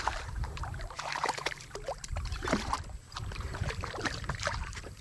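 A small hooked bass splashing at the surface of shallow water as it is reeled in, followed by irregular water sloshing as a hand reaches in to grab it.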